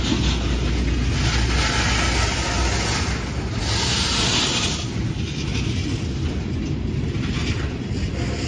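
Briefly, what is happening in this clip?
Freight train of ethanol tank cars rolling past: a steady rumble with the wheels clicking over the rail joints.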